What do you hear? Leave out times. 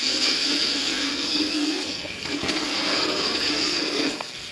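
Yeti SB150 mountain bike's rear freehub buzzing steadily while coasting downhill, over tyre noise on a dirt trail.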